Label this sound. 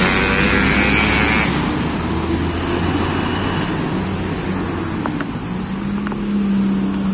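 bus horn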